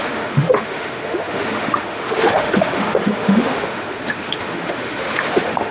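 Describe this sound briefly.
Small ocean waves lapping at the shore: a steady wash of water broken by many short, irregular splashes.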